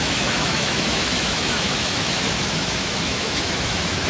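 Upper Punchbowl Falls on Eagle Creek pouring, a steady, even rush of falling water.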